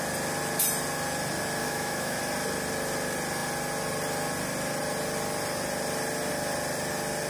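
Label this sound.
machine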